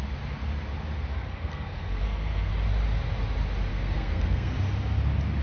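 Low, steady engine rumble of a vehicle nearby, growing louder about one and a half seconds in.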